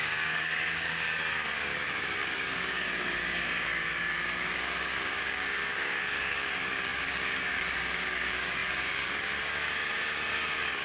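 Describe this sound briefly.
Multirotor drone's electric motors and propellers whining loudly and steadily, the pitch sagging and climbing as the throttle changes.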